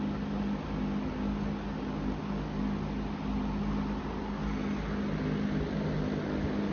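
Sears Kenmore 771-81160 three-speed box fan, a Berns Air King design with a Westinghouse motor, running: a steady rush of air from the blades over a steady low motor hum.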